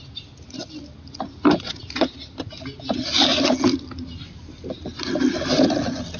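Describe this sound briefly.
Irregular scrapes, clicks and rustles of a plastic toy truck being handled and moved over dry dirt and leaves.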